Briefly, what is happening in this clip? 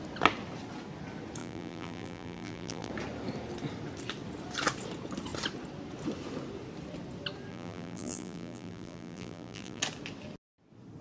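Outdoor background noise with a steady low rumble and scattered sharp clicks and crackles.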